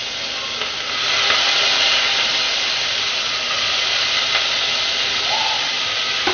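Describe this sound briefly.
Freshly added sliced onions sizzling in hot oil in a pressure cooker on a high gas flame.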